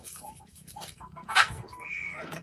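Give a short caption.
Dry leaf thatch rustling and crackling faintly as it is handled on a roof.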